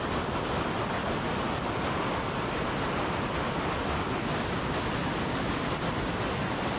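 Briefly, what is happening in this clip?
Creek water rushing over boulders in rapids: a loud, steady, unbroken roar of whitewater.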